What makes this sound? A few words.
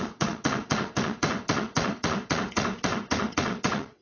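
hammering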